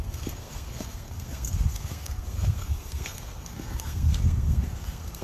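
Footsteps on a wet paved street, a string of light irregular clicks, over low wind and handling noise on a handheld phone's microphone that swells about two and four seconds in.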